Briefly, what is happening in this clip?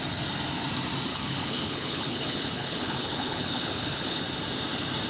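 Toyota 7K four-cylinder petrol engine of a Tamaraw FX idling steadily after a tune-up with a new contact point.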